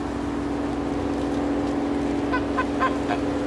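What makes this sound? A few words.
waterfowl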